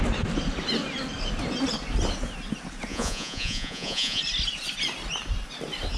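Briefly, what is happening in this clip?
Birds chirping and calling, many short scattered calls, with a few faint clicks.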